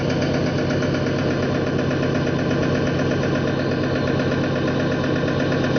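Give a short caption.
EPS205 common rail injector test bench running a test step, its motor driving a CP1 high-pressure pump with the Bosch common rail injector firing.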